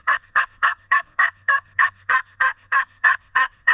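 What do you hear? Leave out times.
Hen turkey yelps worked on a friction turkey call with a wooden striker.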